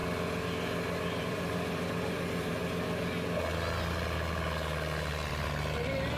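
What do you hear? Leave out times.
Diesel tractor engines of a John Deere 5310 and a Sonalika 750 running while hitched together for a tug-of-war.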